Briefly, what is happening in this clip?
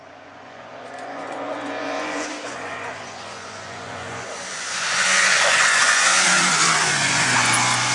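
Ford Escort rally car coming up the stage at full throttle.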